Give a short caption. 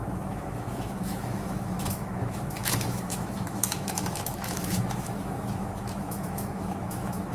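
Pokémon trading cards handled by hand.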